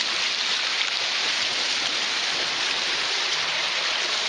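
Lake water washing through the rocks at the shoreline, a steady rush of surf and running water.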